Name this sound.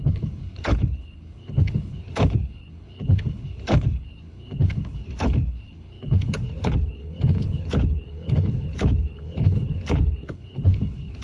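windshield wipers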